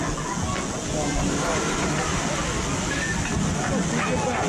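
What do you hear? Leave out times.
Indistinct voices of spectators and players at a youth baseball field, talking and calling out faintly, with a couple of brief sharp knocks.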